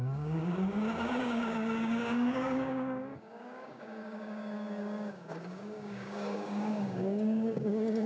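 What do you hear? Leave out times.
Ford Fiesta rally car accelerating hard from a standing start.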